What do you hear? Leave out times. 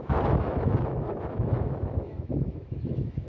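Wind buffeting the microphone on the open top deck of a moving bus, swelling in several gusts, over a low, steady rumble of the bus and street traffic.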